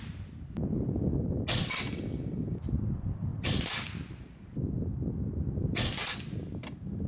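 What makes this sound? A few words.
air rifle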